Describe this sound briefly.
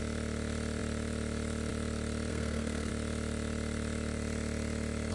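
Small petrol-engine water pump running steadily at a constant speed while it pumps water out of a pool.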